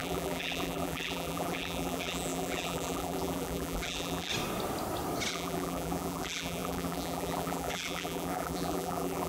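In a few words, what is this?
woodpecker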